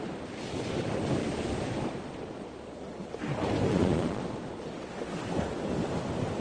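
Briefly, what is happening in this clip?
Ocean surf breaking on a beach.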